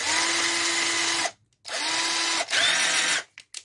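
Skil 2212 9.6 V cordless drill/driver motor spun up free-running in short bursts, on its freshly charged battery. The first run lasts about a second and a half. After a brief pause a second run changes pitch partway through and stops a little before the end.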